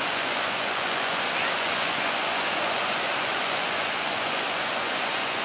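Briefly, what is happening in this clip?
Mississippi River water pouring through the open gates of a dam spillway and churning into white water below: a loud, steady rush.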